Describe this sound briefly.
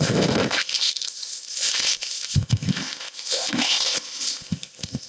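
Footsteps crunching on a gravel floor, in irregular bursts, mixed with rustling from the handheld phone.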